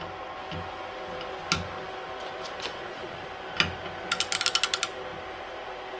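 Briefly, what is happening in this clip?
Click-type torque wrench on a 17 mm socket being worked on a nut held in a bench vise: a few single sharp clicks.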